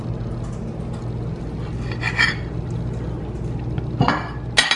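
A metal spoon scooping soft baked casserole out of a ceramic baking dish and setting it on a plate: a soft wet scraping, then two sharp clinks of the spoon near the end, over a low steady hum.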